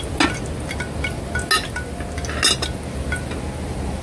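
Three sharp metallic clinks, a second or so apart, of a utensil knocking against a cooking pot.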